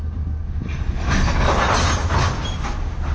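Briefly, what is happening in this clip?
Freight train of covered hopper cars rolling slowly past, a steady low rumble with wheels clacking and rattling over the rails.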